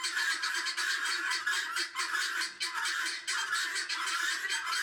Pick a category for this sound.
Sound effects > Animals